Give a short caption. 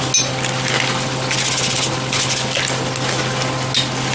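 Stiff plastic-bristled scrub brush scrubbing an antique breast drill's small metal gears in soapy water in a plastic basin, in repeated bursts of quick strokes with short pauses between.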